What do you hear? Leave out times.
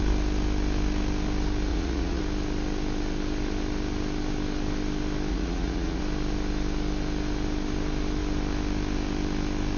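Steady tape hiss with a constant low hum and buzz, unchanging throughout: the empty audio track of an old VHS recording.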